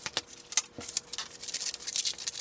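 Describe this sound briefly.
Scissors snipping through sheets of printer paper while the paper rustles and crinkles as it is handled, in irregular bursts of crackling with a few sharp clicks.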